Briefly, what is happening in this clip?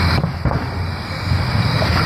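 Aerial firework shells bursting in a fireworks display: a string of sharp bangs, several coming in close pairs, over a continuous low rumble of booms.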